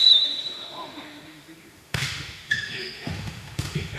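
A short referee's whistle at the start, then a volleyball struck on the serve about two seconds in, followed by more ball hits during the rally, with voices echoing in a large gym.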